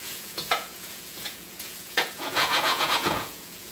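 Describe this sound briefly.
Thin-sliced beef searing in a very hot wok, sizzling steadily as it is stirred with a metal turner.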